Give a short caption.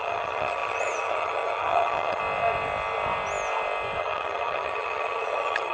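Steady, dense chorus of calling animals, many unbroken tones held together without change, with short high chirps now and then.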